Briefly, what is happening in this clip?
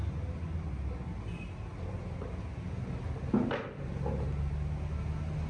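A machine running steadily with a low hum.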